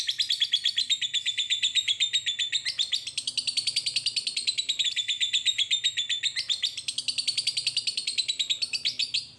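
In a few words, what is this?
lovebird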